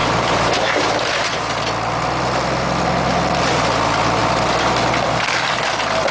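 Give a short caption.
A tractor's engine running under heavy load as it pushes down a wooden house, with wood cracking and splintering throughout.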